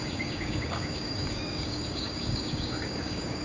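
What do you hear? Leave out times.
Natural ambience: insects droning steadily at a high pitch, with birds giving short rapid trills on and off.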